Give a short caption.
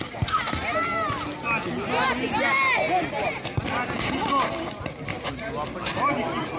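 High-pitched shouts and calls from players and onlookers during an outdoor futsal game, with sharp knocks of the ball being kicked and footfalls on the concrete court.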